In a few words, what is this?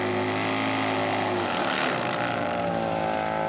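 motorcycle engine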